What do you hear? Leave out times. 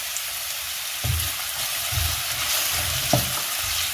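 Sliced potatoes frying in olive oil in a pan, with a steady sizzle.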